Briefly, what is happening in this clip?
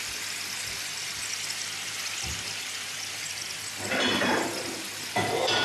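Hot metal baking tray of oven-roasted potato halves sizzling steadily.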